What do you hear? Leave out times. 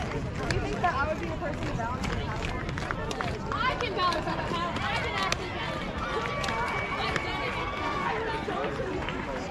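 Indistinct voices at a distance, chatter and a few drawn-out calls, over a steady low rumble, with a few sharp clicks.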